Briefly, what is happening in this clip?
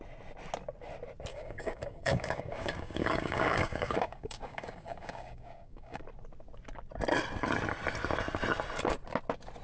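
The last of a boba milk tea slurped through a wide plastic straw from a nearly empty cup.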